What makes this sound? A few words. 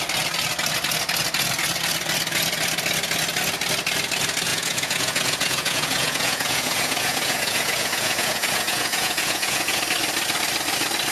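truck engine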